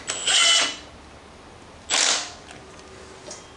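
Impact wrench fired in two short bursts about a second and a half apart, running down the nut on a new alternator's power terminal; light clicks of tools and parts around them.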